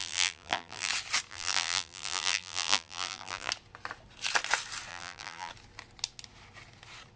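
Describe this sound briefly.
A Pokémon card booster pack's foil wrapper is torn open and crinkled, in bursts of crackling with short pauses between.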